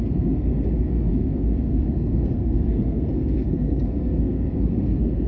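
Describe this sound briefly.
Steady, deep rumble of an Airbus A320-family jet airliner's engines and rushing air, heard inside the passenger cabin during the climb after take-off.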